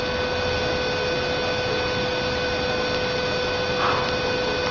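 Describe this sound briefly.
Steady electrical whine and hiss with no change in level: a constant tone with fainter higher tones above it, over an even background noise.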